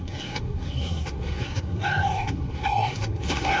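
A small dog whining in a string of short, high whimpers of about half a second each, the last one falling in pitch near the end, over a low steady rumble.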